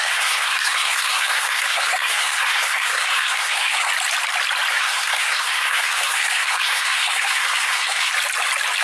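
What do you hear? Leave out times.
A small mountain creek trickling and splashing over rocks in a steady, unbroken rush of water.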